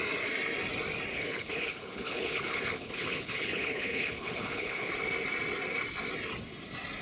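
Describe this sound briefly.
Garden hose sprayer on its jet setting, spraying water up into a soffit vent and splattering off the vent and siding as it rinses out foaming air conditioner cleaner. The spray runs steadily.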